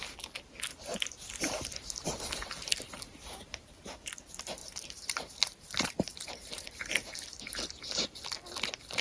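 Mother dog licking her newborn puppy to stimulate it: faint, irregular licking and mouth clicks.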